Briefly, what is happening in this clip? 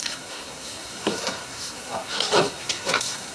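Hand reassembly of an angle grinder: irregular small clicks, taps and rubbing of metal and plastic parts as the armature and gear head are fitted into the housing and the gear-head screws are driven with a screwdriver.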